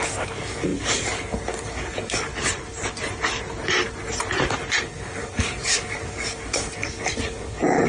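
Bull terriers play-mouthing on a blanket: faint soft rustling and small clicks, then two short dog growls close together near the end.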